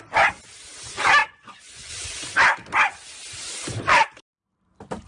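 A small dog barking sharply and repeatedly, six barks, at the spray of a garden hose nozzle, which hisses steadily underneath. The sound cuts off suddenly about four seconds in.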